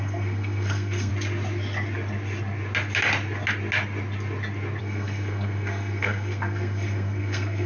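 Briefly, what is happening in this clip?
Hands handling a plate of sliced mushrooms and peppers: light taps and clicks.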